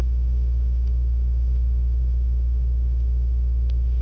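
Steady low electrical hum with an even buzz above it, mains hum in the recording, with no other sound.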